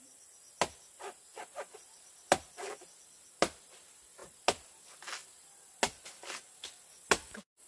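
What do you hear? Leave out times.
Chopping with a knife.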